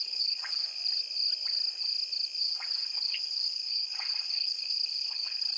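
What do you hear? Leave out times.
Night chorus of frogs and insects.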